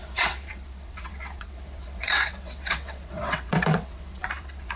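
Scattered light plastic clicks and rattles from a Cube 3 cartridge's segmented plastic feed tube being handled and moved about, with a soft rustle about two seconds in and a sharper click close to four seconds in.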